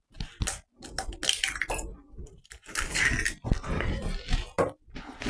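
Fingers working a crumbly scone mix with blueberries in a glass mixing bowl, giving soft, irregular squishing and scrunching.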